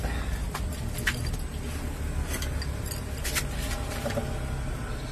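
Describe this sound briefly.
Scattered light metallic clicks and clinks of hand tools and fittings as a truck's radiator hoses and mounts are worked loose, over a steady low rumble.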